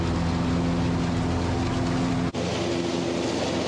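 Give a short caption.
Cub Cadet Ultima ZTX zero-turn mower's engine running steadily at mowing speed while cutting grass.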